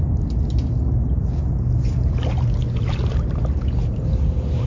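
Water sloshing and splashing as hands work under the surface of a shallow swamp, the splashes coming more often in the second half, over a steady low rumble.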